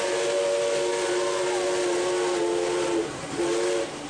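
Steam locomotive whistle giving a long steady blast that cuts off about three seconds in, then one short blast, over the steady hiss of a steam train running.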